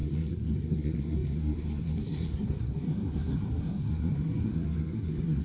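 Combine harvester working across the field, heard from a distance as a steady low drone.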